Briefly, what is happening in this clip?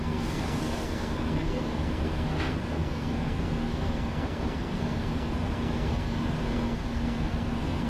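Ramen shop ambience: a steady low hum with indistinct background voices and a few short clinks of bowls and utensils.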